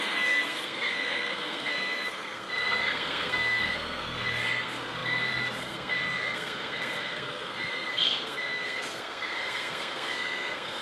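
Reversing beeper of a radio-controlled timber truck's sound module, beeping steadily about twice a second over the model's engine sound. A brief sharp sound comes about eight seconds in.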